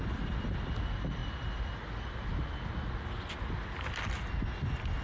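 Steady low rumble of urban outdoor background noise, with a few faint clicks about three and four seconds in.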